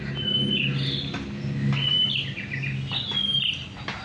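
A songbird chirping in short whistled phrases, three of them about a second apart, over a low steady hum.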